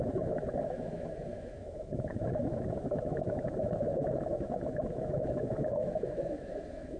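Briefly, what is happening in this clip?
Muffled underwater sound heard through a camera housing.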